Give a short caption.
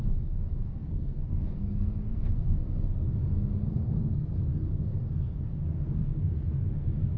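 Steady low rumble of a moving road vehicle's engine and tyres, heard from inside the vehicle.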